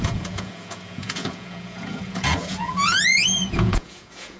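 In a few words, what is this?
refrigerator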